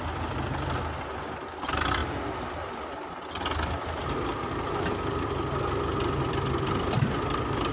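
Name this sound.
tractor engine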